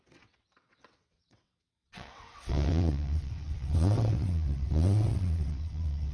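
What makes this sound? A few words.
car engine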